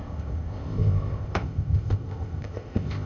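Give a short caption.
Red backing liner being peeled off the adhesive tape of a pickup's bed rail cap, with short squeaks and a few light clicks and taps, over a steady low hum.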